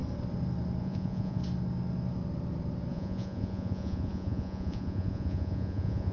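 Diesel engine droning steadily, a low even hum with several held tones, heard from inside a train carriage; a few faint clicks sound over it.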